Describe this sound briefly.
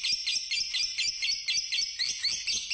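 Fischer's lovebird giving its long 'ngekek' call.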